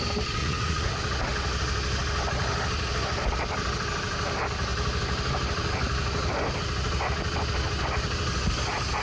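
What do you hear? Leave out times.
Motorcycle engine idling steadily.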